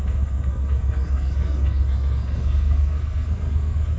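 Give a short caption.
Diesel locomotive approaching a level crossing.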